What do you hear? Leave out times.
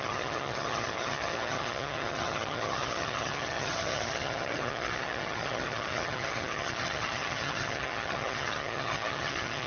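Sliced mushrooms, onion and garlic sizzling in oil in an enamelled cast-iron pot, stirred with a wooden spoon.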